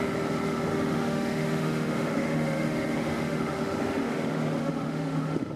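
Outboard motor pushing a small powerboat at steady speed: an even engine hum under the rush of wind and churning water. The engine note drops away near the end.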